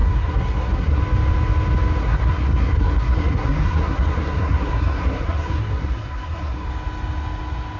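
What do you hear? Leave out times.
Small white USB-powered desk box fan with seven translucent blades running at full power, its top of two speeds.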